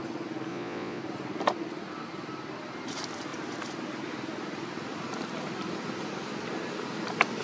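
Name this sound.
traffic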